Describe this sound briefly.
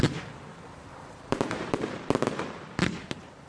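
A professional fireworks display going off.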